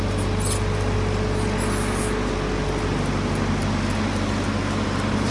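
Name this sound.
diesel engine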